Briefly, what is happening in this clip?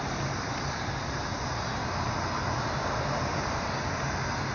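Steady outdoor traffic noise, an even rush.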